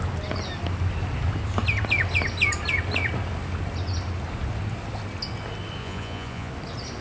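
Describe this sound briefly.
Birds calling.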